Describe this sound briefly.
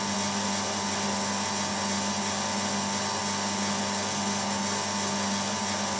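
Electric meat grinder's motor running steadily under load as it grinds beef through its finest plate.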